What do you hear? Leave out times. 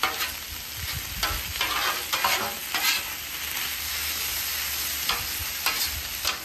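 Rice sizzling in butter on a Blackstone flat-top griddle.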